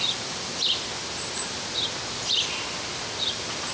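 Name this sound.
bird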